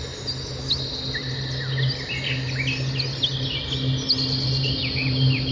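A chorus of birds chirping: many short, quick whistled chirps overlapping one another, over a steady low hum.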